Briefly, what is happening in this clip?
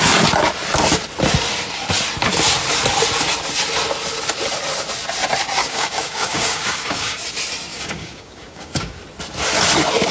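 Wrapping paper around rolled canvases being unrolled and handled: continuous paper rustling and crinkling, with a few sharper crackles.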